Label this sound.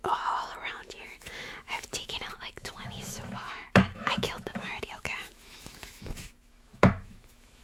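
whispering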